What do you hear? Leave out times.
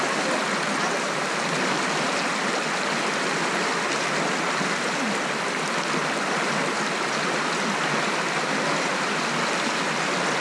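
Shallow stream flowing over stones, a steady, even rush of water with no change throughout.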